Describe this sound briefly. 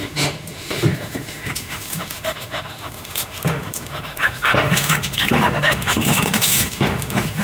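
Labrador puppy panting as it plays, with its paws slapping and splashing through shallow puddles on wet concrete in a quick, irregular run of short strokes.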